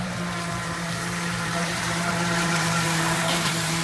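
Radio-controlled model speedboat motors running at speed on the water, a steady pitched drone.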